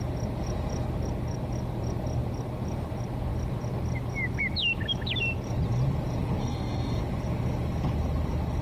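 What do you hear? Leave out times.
Wind rushing over a grassy meadow and the microphone.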